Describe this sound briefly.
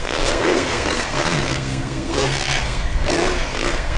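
Dirt bike engine revving hard and easing off several times over, in repeated rising and falling sweeps of pitch as it rides the jumps.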